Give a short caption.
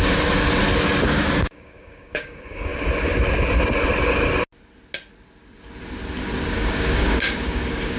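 Hum and hiss of a high-voltage capacitor-charging circuit, broken by sharp snaps as a deuterium thyratron fires and dumps the capacitor bank through the load.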